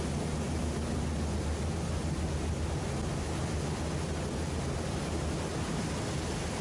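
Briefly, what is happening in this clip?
Fast passenger ferry under way: a steady rush of engine drone, wind and water.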